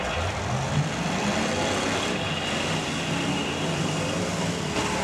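Several demolition derby cars' engines revving, their pitch rising and falling as the cars push and ram one another.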